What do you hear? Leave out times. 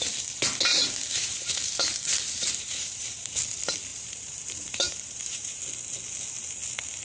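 Broccoli stir-frying in a hot wok: a steady sizzle.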